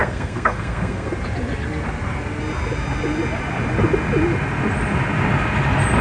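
Penned birds giving a handful of short, low, wavering calls from about one and a half seconds in, over a steady low background rumble, with two short sharp sounds near the start.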